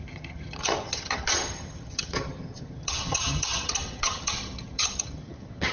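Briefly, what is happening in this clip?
Metal parts of an 11 kV circuit breaker's operating mechanism clinking and knocking as a toothed track wheel is worked off its shaft by hand.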